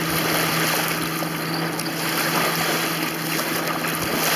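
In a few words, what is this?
lake waves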